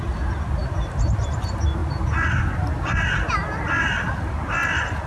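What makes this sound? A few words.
crow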